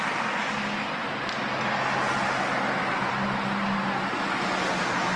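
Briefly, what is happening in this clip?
Road traffic going by.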